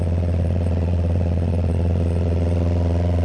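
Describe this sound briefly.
Yamaha YZF-R25's parallel-twin engine running steadily through a Tiger aftermarket exhaust.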